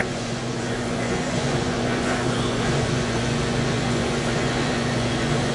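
Steady industrial machine hum and fan-like whir with a constant low tone, from a running microwave tempering oven line with its transmitters powered on and the conveyor moving.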